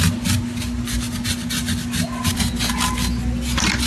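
Dry bristles of a flat paintbrush brushing in quick short strokes, several a second, over the raised, painted grapes of a grape-bunch bottle, dry-brushing on a highlight colour. Near the end come two louder scrapes.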